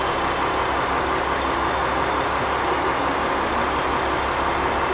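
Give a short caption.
Diesel engine of a stationary KiHa 40-series railcar idling steadily.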